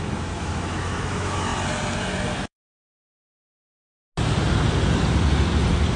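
City street traffic: cars and motor scooters running and passing, with a steady low engine hum. The sound cuts out completely for about a second and a half in the middle, then comes back a little louder.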